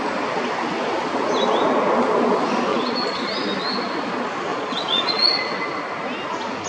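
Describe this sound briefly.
Forest birds singing.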